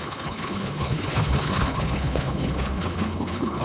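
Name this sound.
model steam locomotive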